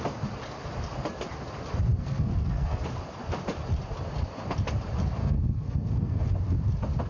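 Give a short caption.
Vale of Rheidol narrow-gauge train running, heard from a coach window.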